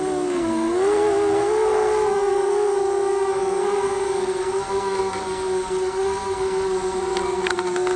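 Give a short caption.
Brushless motors of a 250-size FPV racing quadcopter whining steadily, heard through its onboard action camera.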